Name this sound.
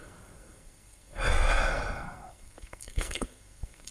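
sigh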